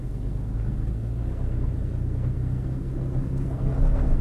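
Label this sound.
pickup truck engine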